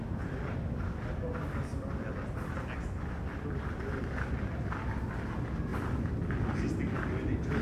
Schonbrunn tourist sheep, Vienna
sheep in the touristy Schonbrunn park
Vienna, Austria, 18 August